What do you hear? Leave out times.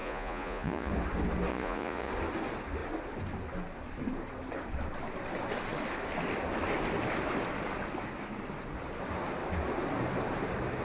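Steady rushing noise of water and wind, with irregular low rumbles.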